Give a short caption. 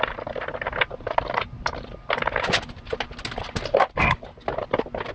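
Plastic timing belt covers being handled and pressed into place on a Subaru EJ25 engine, with scattered knocks, scrapes and clicks of plastic on metal.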